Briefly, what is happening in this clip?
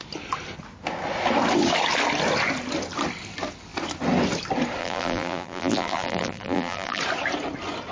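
Steel wheel rim being hauled up out of a tub of oxalic acid solution.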